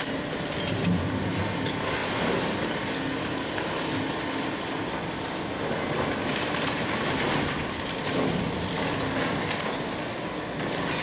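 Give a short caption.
Kobelco hydraulic excavators demolishing a concrete building: concrete cracking and crunching, with frequent knocks and clatter of falling rubble over the steady drone of the machines' engines.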